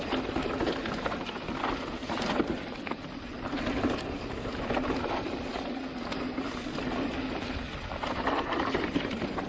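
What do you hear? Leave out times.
Mountain bike riding fast down a dirt trail: wind on the microphone and tyres rolling over dirt, with frequent knocks and rattles from the bike over bumps.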